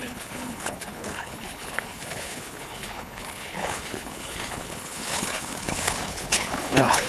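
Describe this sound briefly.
Nordic skate blades scraping and hissing on outdoor canal ice, stroke after stroke.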